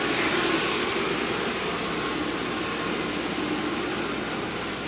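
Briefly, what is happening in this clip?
Electric fan running steadily: an even rush of air with a faint low hum.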